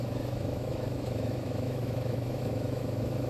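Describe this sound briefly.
Single-cylinder ATV engine running steadily under way on a dirt trail, a continuous loud drone that holds an even pitch with no let-up.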